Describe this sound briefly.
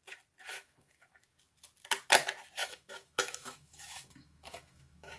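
Scissors snipping through cardboard in a series of short, irregular cuts.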